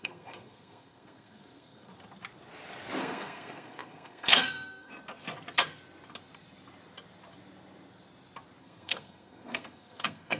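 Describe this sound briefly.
Steel gears and shaft being fitted inside a lathe headstock gearbox: scattered metal clicks and knocks.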